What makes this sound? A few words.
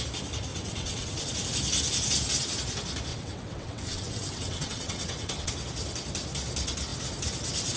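marker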